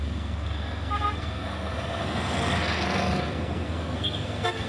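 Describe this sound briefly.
Heavy trucks and a pickup coming up a steep grade and passing close, their engines running under load. There are several short horn toots.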